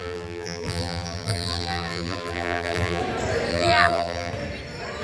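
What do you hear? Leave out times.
A basketball bouncing on a hardwood gym floor, with sneakers squeaking sharply a couple of times, echoing in a large gymnasium, over people talking.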